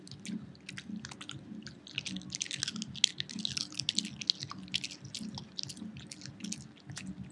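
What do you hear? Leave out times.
Pekingese dog chewing a rawhide treat: steady rhythmic chewing with bursts of crunching and clicking.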